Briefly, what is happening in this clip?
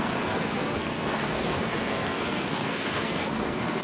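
Heavy rain pouring onto a wet paved street.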